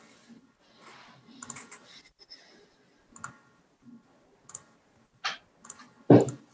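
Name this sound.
clicking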